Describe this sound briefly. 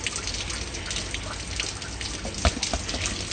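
Water dripping and splashing on a wet driveway: an irregular patter of small drips and splashes over a steady wet hiss.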